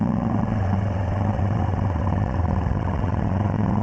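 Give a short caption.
Classic motorcycle engine ticking over.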